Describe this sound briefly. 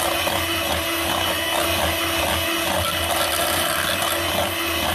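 Small white electric hand mixer running at one steady speed, its twin wire beaters whisking egg and butter cake batter in a glass bowl. A steady motor hum with frequent small clicks over it.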